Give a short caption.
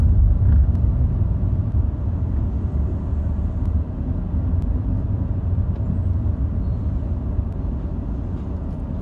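Low steady rumble of a car driving slowly in city traffic, heard from inside the cabin.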